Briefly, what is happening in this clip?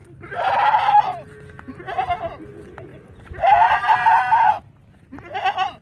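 Totapuri goats bleating as the herd moves: about five loud, drawn-out bleats.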